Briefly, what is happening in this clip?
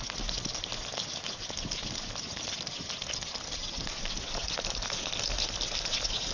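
Breaded chicken strips deep-frying in hot oil in a wok: a steady sizzle full of fine crackling pops.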